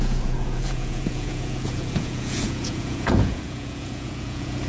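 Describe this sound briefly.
A 2015 Alfa Romeo Giulietta's 1.4-litre turbo four-cylinder petrol engine falls back from a rev and settles into a steady idle.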